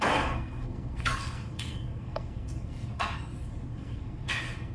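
Metal tweezers clicking and scraping against a clear plastic vial while paper towel packing is pulled out of it. There are about six short sharp sounds, the loudest just after the start.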